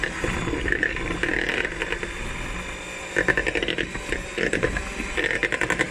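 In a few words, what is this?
hand mixer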